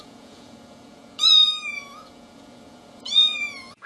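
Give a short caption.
Cats meowing in three runs.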